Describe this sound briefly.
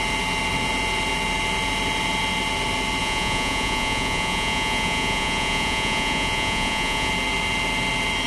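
Three-phase induction motor running on an ABB ACS variable-frequency drive, giving a steady whine of several high tones over a hiss. The tones shift in pitch a few times as the drive's speed setting is changed on the keypad.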